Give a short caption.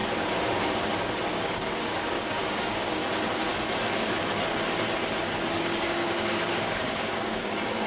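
2001 Ford Escort ZX2's four-cylinder engine running hard at track speed, heard from inside the cabin over wind and road noise. Its note climbs slowly and drops back a few times as the driver changes gear.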